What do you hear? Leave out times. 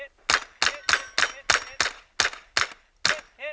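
A pistol-caliber carbine firing about sixteen shots at steel targets.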